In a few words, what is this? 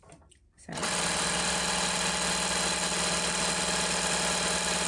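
sewing machine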